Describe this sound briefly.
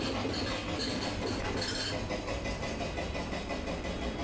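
Steady construction-machinery noise with a fast ticking in the background, and a few knocks from glass jars and the fridge being handled.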